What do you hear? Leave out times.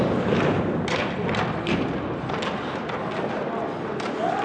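Ice hockey play on a rink: skates scraping on the ice, with sticks and puck clacking and sharp thuds of the puck or players hitting the boards, among scattered shouts from players.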